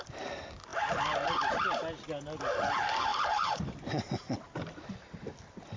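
Indistinct speech that the recogniser did not write down, quieter than the surrounding talk, followed by a few short knocks about four seconds in.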